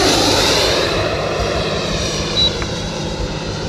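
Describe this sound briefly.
Wemotec electric ducted fan in a radio-controlled model Viperjet jet, whining as the model flies passes overhead.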